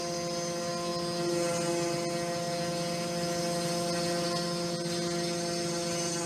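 CNC router spindle running steadily while its bit cuts shallow grooves in a wooden board, a constant hum with a high whine and hiss, with a few faint ticks.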